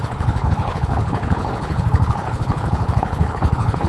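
Engine of a motorised wooden river boat running steadily under way, with a fast even beat, over the rush of water along the hull.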